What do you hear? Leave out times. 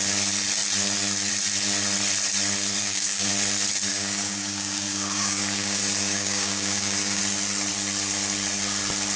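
Slayer-exciter Tesla coil running, its spark streamer making a steady electric buzz and hiss.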